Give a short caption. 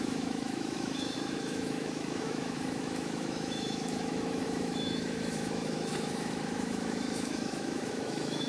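Outdoor ambience: a steady low rumble like distant traffic.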